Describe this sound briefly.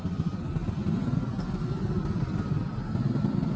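Small motor scooter engine running while riding through a narrow street among other motorcycles, its note rising and easing with the throttle.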